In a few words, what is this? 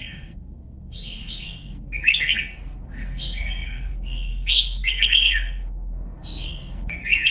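bulbul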